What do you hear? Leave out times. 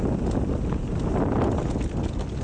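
Wind buffeting the microphone while bike tyres rumble and rattle over a rough dirt trail.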